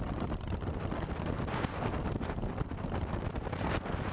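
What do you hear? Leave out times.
Honda VTX 1300C V-twin cruiser engine running under way, heavily masked by wind rushing over the microphone.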